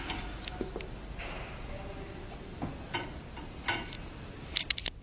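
Light scattered clicks and small knocks from a swing-away heat press being handled. Near the end there is a quick run of sharp clicks.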